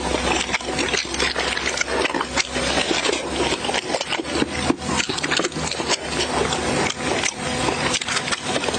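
A person chewing stewed beef nose, a dense, steady run of wet clicks and smacks from the mouth.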